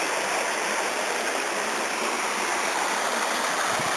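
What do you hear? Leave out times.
Running water from a small stream.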